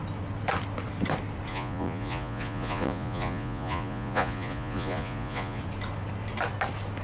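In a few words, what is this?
palette knife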